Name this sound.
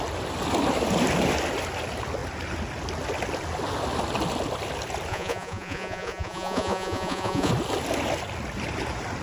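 waves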